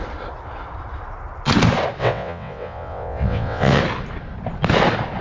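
Shotgun fired three times at flying ducks: a sharp report about one and a half seconds in, another about two seconds later, and a third a second after that, each with a short fading echo.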